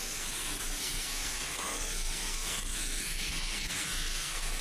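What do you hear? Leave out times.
Aerosol spray-paint can spraying in a steady hiss as paint is laid onto a wall.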